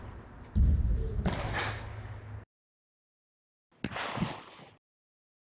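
A sharp crack at the very start, a heavy thud about half a second in that fades away, then, after a stretch of dead silence, another sharp slap-like hit that fades out quickly.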